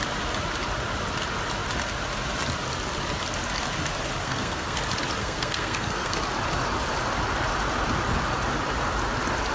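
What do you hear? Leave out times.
Steady rain falling, with fine scattered drop ticks, heard from inside a car, and a low rumble underneath.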